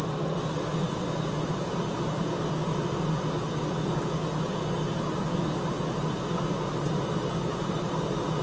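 A steady low machine hum with an even hiss over it, unchanging in level and pitch throughout.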